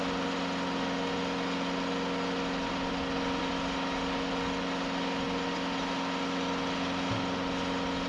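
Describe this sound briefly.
TimberKing 2520 portable band sawmill running with a steady engine hum.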